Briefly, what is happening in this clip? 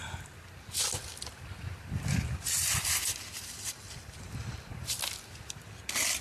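A small hand scoop digging into wet riverbank gravel.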